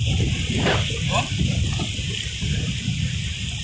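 Wind noise on the microphone over choppy sea water sloshing around a person standing waist-deep, with a short shout about a second in.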